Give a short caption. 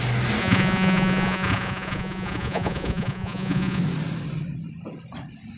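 Light metal clicks and knocks as the new doorknob's mounting plate and spindle are handled at the door.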